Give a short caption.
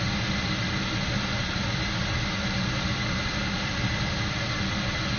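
Gas furnace running with its burners lit: a steady low rush with a hiss over it, the main burner gas pressure turned down on the Honeywell valve.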